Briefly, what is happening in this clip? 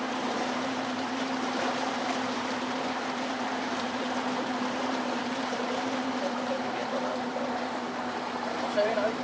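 Boat engine running at a steady low speed, a constant hum over a steady wash of water along the hull.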